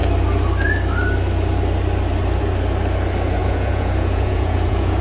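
A steady low hum, with a short whistled phrase of a few gliding notes about half a second in.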